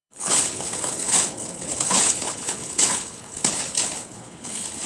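Footsteps crunching on a loose gravel floor, irregular steps about one a second, ending as a person settles onto a metal stool.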